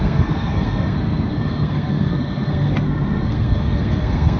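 Electric multiple-unit train standing at the platform, its onboard equipment running with a steady low hum and a faint steady high whine.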